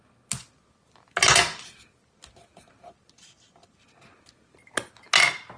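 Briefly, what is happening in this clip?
Scissors snipping baker's twine and handled on the craft mat, with a few separate short clicks and taps of paper-crafting work.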